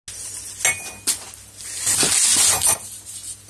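Gloved hands handling short lengths of square steel tube at a bench vise: a few light metal clicks and, about two seconds in, a brief scraping rustle that is the loudest sound.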